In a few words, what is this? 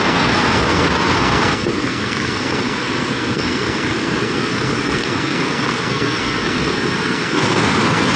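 rushing water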